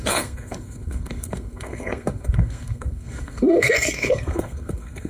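Chihuahua licking and nibbling a man's face, with many small wet clicks and smacks. A short voice sound comes about three and a half seconds in.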